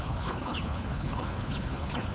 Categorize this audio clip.
Soundscapes > Urban